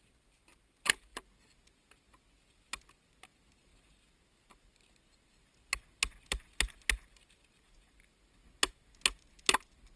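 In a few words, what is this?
hammer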